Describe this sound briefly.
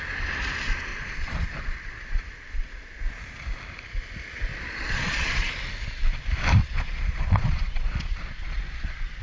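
Bicycle ride on a wet, broken road heard through an action camera's microphone.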